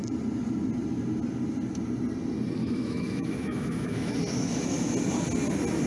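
Forced-air torpedo garage heater running: a steady, loud rushing noise with no distinct pitch.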